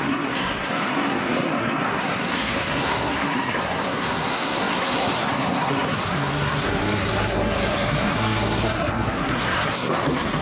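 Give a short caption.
Street traffic noise with wind buffeting the microphone.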